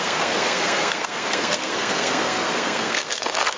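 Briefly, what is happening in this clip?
Strong wind buffeting the microphone: a steady, loud rushing.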